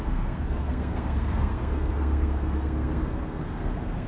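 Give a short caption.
Town-centre road traffic: motor vehicle engines running and passing, a continuous low rumble.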